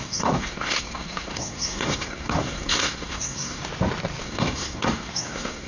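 Machete chopping into a coconut's fibrous husk: about six sharp chops, mostly in pairs about half a second apart.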